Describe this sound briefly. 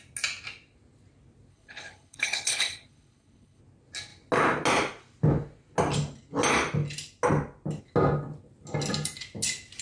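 Clinks and knocks of stainless steel pipe fittings and wrenches being handled and set down on a wooden workbench while a T-piece is fitted to a brass vane pump.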